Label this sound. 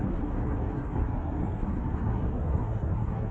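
engine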